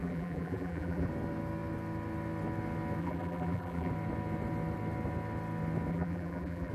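A small fishing boat's motor running steadily at a constant speed as the boat heads back under way, with a steady drone.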